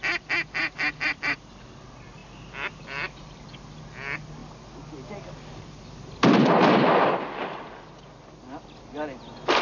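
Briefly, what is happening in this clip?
Hunter's duck call blown in runs of rapid quacks, imitating ducks to lure them in.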